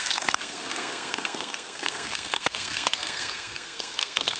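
Stunt scooter wheels rolling over rough asphalt, with several sharp clacks as the scooter hits the ground during flatland tricks.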